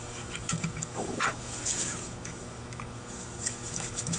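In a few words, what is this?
hand tools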